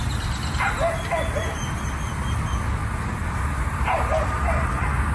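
A dog barking: a few short barks about half a second in and again about three seconds later, over a steady low rumble.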